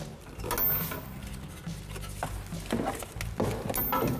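Several light clicks and knocks of a bungee cord being hooked around a strut coil spring to hang a brake caliper, the loudest a little over three and a half seconds in.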